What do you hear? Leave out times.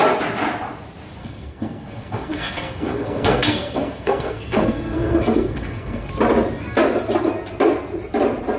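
Irregular clattering and scraping of metal in a working bakery, the sound of a long-handled iron peel and baking trays being worked at a brick oven.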